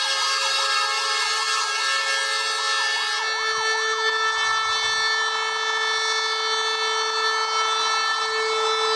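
Fire engine's siren sounding a rapid rising-and-falling yelp that changes about halfway through to a steady held tone. A lower steady tone runs under it throughout.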